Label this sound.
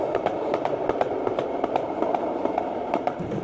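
crackle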